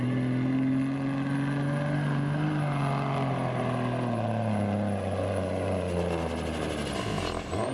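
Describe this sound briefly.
Kenworth semi tractor's diesel engine under full load, pulling a weight sled.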